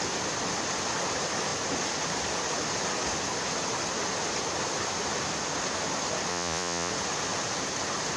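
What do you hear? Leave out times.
Steady rush of flowing water, an even unbroken noise with no distinct splashes standing out.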